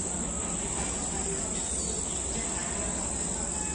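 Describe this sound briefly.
Crickets trilling steadily in one high, unbroken note, over a low background hum.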